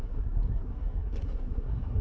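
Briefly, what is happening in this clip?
Deep, steady rumble of a car driving slowly over a packed-snow road, heard from inside the cabin, with a few faint scattered clicks.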